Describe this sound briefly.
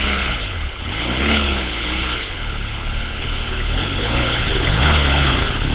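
BMW F800GS parallel-twin motorcycle engine under way on a rough dirt trail.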